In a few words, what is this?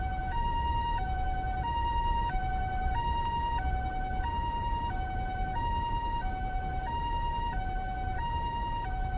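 ambulance siren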